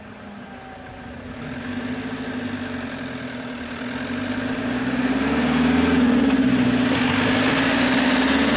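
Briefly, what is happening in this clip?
A Renault Trafic van's engine approaching and passing close.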